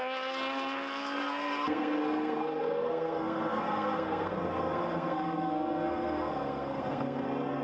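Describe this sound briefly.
Racing car engines heard from trackside, pulling hard down the track with their notes climbing steadily in pitch.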